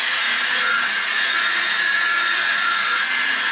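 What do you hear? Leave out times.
Metalworking on steel plate.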